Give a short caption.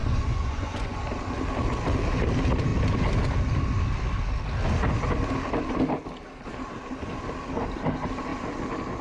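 Mountain bike descending a dirt trail at speed, heard through a helmet-mounted GoPro: wind rushing over the microphone and the rumble of tyres on dirt, with a steady hum underneath.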